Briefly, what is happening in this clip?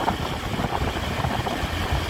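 Honda Tiger motorcycle's single-cylinder four-stroke engine running steadily while riding at a constant speed, under a steady rush of road and wind noise.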